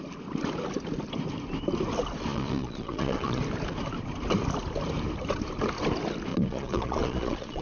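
Kayak paddle strokes through calm water: splashing and dripping as the blades dip on alternate sides, with many small clicks and knocks, the sharpest about six seconds in. A steady low rumble of wind on the microphone runs underneath.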